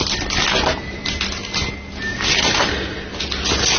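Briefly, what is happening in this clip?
Stiff plastic-sleeved photo album pages being turned by hand: irregular rustles and sharp slaps of the pages.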